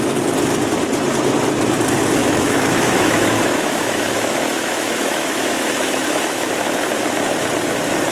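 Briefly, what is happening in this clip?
Lancaster bomber's Merlin V12 piston engines running steadily on the ground, propellers spinning.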